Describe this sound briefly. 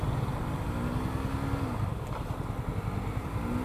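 Yamaha R15 V3's 155 cc single-cylinder engine running under load on a rough dirt track. It holds a steady pitch.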